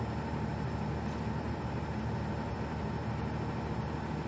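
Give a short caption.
Old International semi truck's diesel engine and road noise heard inside the cab: a steady, even drone while cruising.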